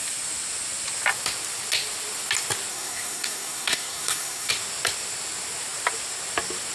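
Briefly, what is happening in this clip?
Tool striking wood in irregular runs of sharp knocks with pauses between, typical of chopping or hammering timber during construction. A steady high hiss runs underneath.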